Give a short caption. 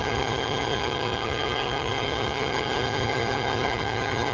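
Diesel locomotive engine running steadily at idle as the locomotive is turned on a turntable, with some faint squealing mid-way.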